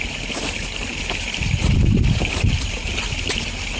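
Wind buffeting the microphone in a low rumble that rises and falls about halfway through, over a steady high hiss, with a few sharp taps and scrapes of a steel trowel on cement mortar.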